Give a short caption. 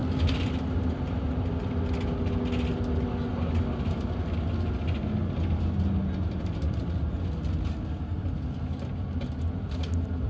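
Leyland Atlantean double-decker bus with an Alexander body, heard from inside the saloon while under way. Its rear-mounted diesel engine runs with its pitch stepping up and down, over scattered body rattles.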